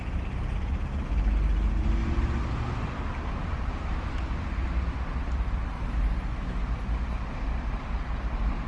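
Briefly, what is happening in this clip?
Road traffic passing on a city avenue: vehicle engines and tyre noise with a steady deep rumble.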